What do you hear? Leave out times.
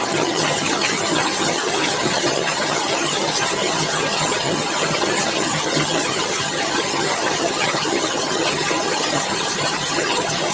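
Steady rain falling on roof tiles, an even, dense hiss and patter.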